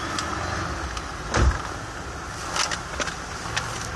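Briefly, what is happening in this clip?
Low steady hum of a car idling.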